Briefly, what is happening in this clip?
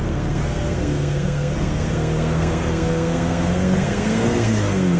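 Mk1 Volkswagen Golf race car's four-cylinder engine heard from on board, its revs rising and falling again and again.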